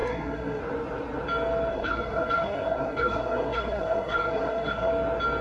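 Lionel Legacy S2 electric locomotive's onboard sound system ringing its bell, starting about one and a half seconds in and striking about twice a second, over a low steady hum.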